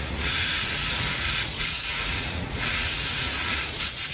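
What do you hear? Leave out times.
Handheld laser welder in cutting mode cutting 1.5 mm stainless steel.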